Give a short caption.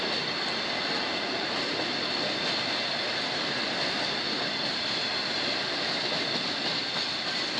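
A rake of HTA coal hopper wagons rolling past at close range: a steady rumble of wheels on rail with a steady high wheel squeal over it.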